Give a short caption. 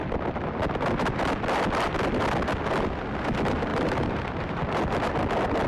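Heavy wind buffeting the microphone from a Toyota Fortuner driving fast over desert sand, with vehicle and tyre noise under it. The rush is loud and uneven throughout, with rapid flutters.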